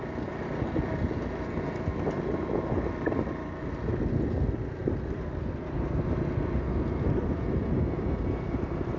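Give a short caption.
A motor vehicle's engine running steadily while moving, with wind noise on the microphone.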